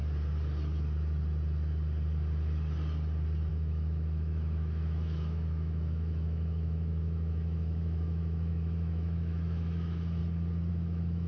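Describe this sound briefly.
Mercedes-Benz Axor 1933 truck's straight-six diesel engine droning steadily under way, heard from inside the cab.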